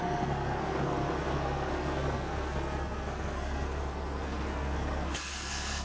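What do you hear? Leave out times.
The International DT466 inline-six turbo diesel of a 1990 International 4900 bucket truck idling steadily.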